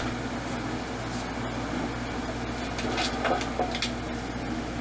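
Steady mechanical hum of a kitchen appliance, with a sharp click or two at the start and light knocks of things being moved on the counter about three to four seconds in.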